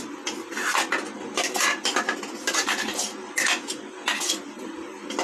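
A steel spoon scraping and clinking against the inside of a stainless steel mixer-grinder jar, scooping out thick ground dal paste. The clinks come irregularly, a dozen or so, the loudest near the end.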